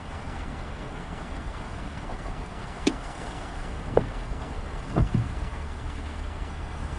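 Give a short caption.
Steady road and tyre noise of a car driving on a wet highway, heard from inside the cabin, with light rain on the windshield.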